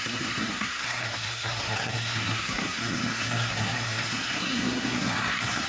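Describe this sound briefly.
Electric hand mixer running steadily, its whisk beater frothing a thin liquid mixture in a bowl.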